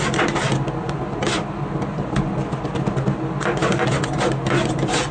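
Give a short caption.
Two metal spatulas chopping and scraping ice cream mixture on the frozen metal plate of a rolled-ice-cream cold pan: irregular clicks and scrapes, with a few sharper taps of the blades on the plate.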